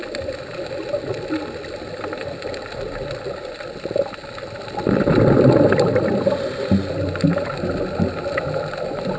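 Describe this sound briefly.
Underwater scuba regulator breathing.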